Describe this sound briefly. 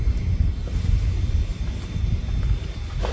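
Wind buffeting the microphone outdoors: an uneven low rumble over a steady hiss, starting after a brief moment of silence.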